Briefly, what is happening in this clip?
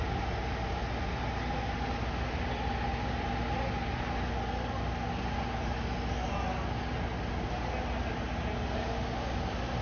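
Tyre-shop machinery humming steadily.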